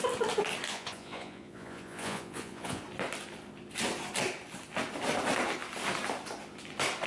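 A knife slitting the packing tape on a cardboard box: irregular short scraping cuts with light knocks against the cardboard.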